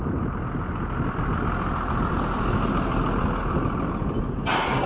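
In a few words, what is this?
car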